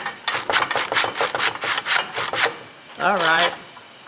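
Hand saw cutting through PVC raceway held in a 45-degree miter clamp: rapid back-and-forth rasping strokes, about six a second, that stop a little under three seconds in as the cut goes through.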